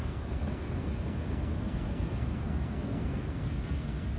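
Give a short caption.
Automatic tunnel car wash machinery, with its spinning foam wash brushes working along the car, heard from inside the car's cabin as a loud, steady, low noise.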